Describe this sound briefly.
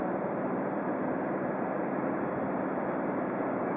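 Hitachi-built Trensurb electric multiple unit standing at the platform.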